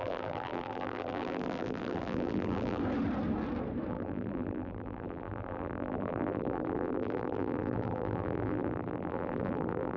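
A Eurofighter Typhoon's twin EJ200 turbofan jets roaring through a display pass. The roar dips briefly about five seconds in, then swells again.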